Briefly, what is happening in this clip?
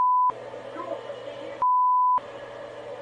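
Two censor bleeps, each one steady pure tone that replaces all other sound.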